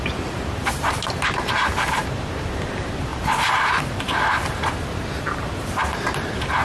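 Pages of a paperback lyric book being turned by hand: a series of brief paper rustles and swishes, the longest about three and a half seconds in.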